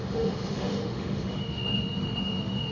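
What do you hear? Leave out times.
Electric passenger train running with a steady low rumble and hum.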